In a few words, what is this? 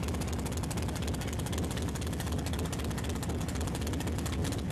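race car engine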